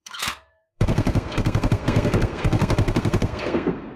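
A sustained burst of automatic gunfire, about ten rounds a second, starting abruptly about a second in and lasting nearly three seconds before trailing off in a fading echo.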